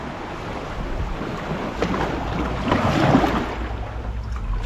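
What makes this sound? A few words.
water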